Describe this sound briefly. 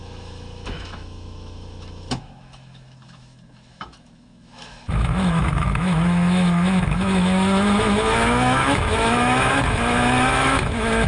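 A steady low hum in the cabin of the crashed rally car, with a few sharp clicks.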